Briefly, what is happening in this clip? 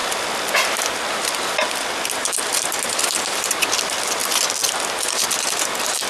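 Small aluminium foil pouch being unfolded by hand.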